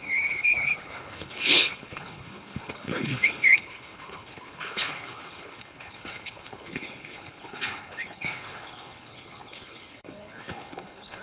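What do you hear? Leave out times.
Herd of goats moving about on sand, fairly quiet: scattered knocks and shuffles with an occasional brief call.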